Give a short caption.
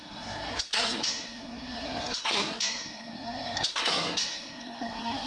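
Knuth KEX20 20-ton eccentric press running continuously.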